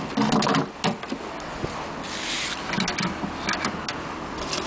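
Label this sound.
sewing machine case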